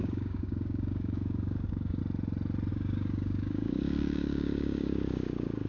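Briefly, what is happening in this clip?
X-Pro Titan 250cc dirt bike's single-cylinder four-stroke engine running on a trail ride, mostly at a steady low pace.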